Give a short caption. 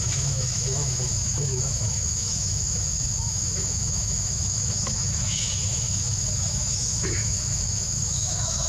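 Insect chorus: a steady, high-pitched buzz that holds unbroken, over a low steady rumble.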